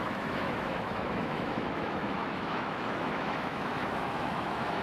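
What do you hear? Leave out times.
Steady road traffic noise with jet aircraft noise mixed in, holding an even level throughout.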